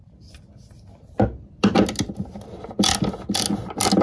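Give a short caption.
Hand ratcheting screwdriver clicking in quick runs as screws are backed out of wooden trim, with scattered knocks and clatter between the runs.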